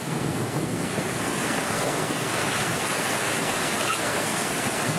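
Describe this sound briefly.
Torrential thunderstorm rain and strong gusting wind, with the wind buffeting the microphone: a loud, continuous rush that swells and eases with the gusts.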